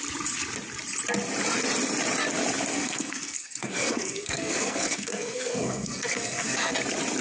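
Chicken pieces frying in masala in a large metal pot, sizzling steadily, while a long steel ladle stirs them and scrapes and knocks against the pot.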